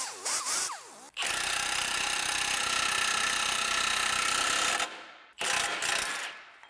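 Pneumatic tool run on a front suspension ball joint's stud nut. Its whine wavers up and down at first, then it runs steadily with a hammering rattle for about three and a half seconds, and after a short pause gives one shorter burst.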